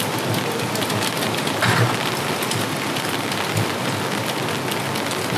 Nida, Lithuania - Art Colony Rooftop
Recordist: Ribbet Malone
Description: On the rooftop of the Nida Art Colony. Rain drops, far away construction sounds, cars in the distance and people passing under the bridge. Recorded with ZOOM H2N Handy Recorder.
4 August 2016, 16:33